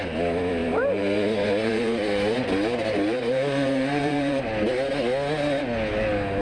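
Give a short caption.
Dirt bike engine being ridden along a trail, heard up close.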